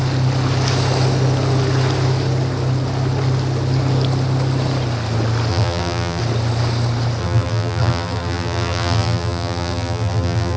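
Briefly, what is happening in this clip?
Outboard engines of a center-console boat running at speed through choppy water: a steady engine drone over surf and wind noise on the microphone.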